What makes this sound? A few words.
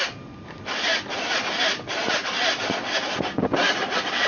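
electric motor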